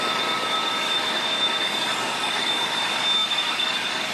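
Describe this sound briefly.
Cars of a mixed freight train rolling past: steady rumble of wheels on rail, with thin, high wheel squeals that come and go.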